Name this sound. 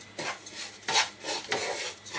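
spatula stirring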